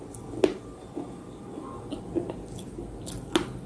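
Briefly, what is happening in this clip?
Close-up chewing and biting of a crunchy homemade edible-clay (Nakumatt) cookie.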